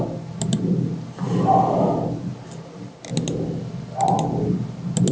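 Short, sharp clicks coming singly or in quick pairs and threes every second or two, with faint low murmuring in between.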